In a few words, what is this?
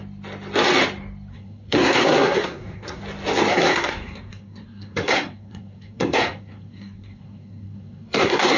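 plastic bottle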